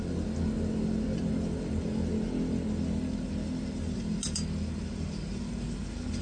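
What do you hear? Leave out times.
Chicken pan-frying: a steady low rumble from the stove and pan.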